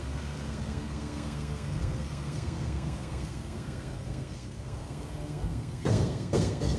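Air-resistance rowing machine: the flywheel fan whirring steadily as the rower pulls strokes. About five and a half seconds in, two loud knocks come about half a second apart.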